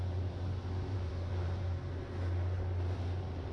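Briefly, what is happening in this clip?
Pilot boat's engines running steadily under way, a deep constant drone with a few steady higher tones over a rushing noise.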